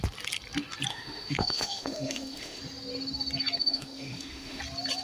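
Rustling and a few sharp knocks of a gloved hand and camera being handled close to the microphone in dry leaves and grass, loudest in the first two seconds, with a faint high insect trill in the background.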